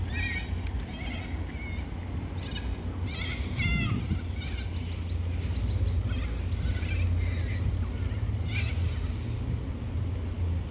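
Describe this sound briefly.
A flock of white cockatoos giving short calls now and then.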